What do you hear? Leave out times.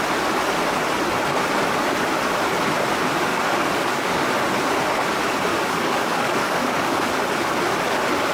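Clear mountain stream flowing over a pebble bed, a steady rush of water.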